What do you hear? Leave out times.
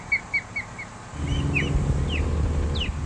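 Osprey calling: quick runs of even, high whistled chirps. Before and after them, scattered sharp chirps sound over a low rumble.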